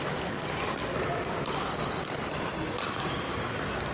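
Pickleball paddles hitting a hard plastic ball in a fast volley rally: about eight sharp pops at irregular spacing, roughly one every half second to second, ringing a little in a large hall.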